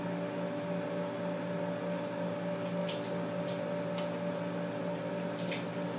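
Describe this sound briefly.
Coolant pump on a Tormach 1100MX CNC mill running with a steady hum, feeding coolant through the washdown hose and nozzle with a hiss of spraying liquid. A few faint ticks come through.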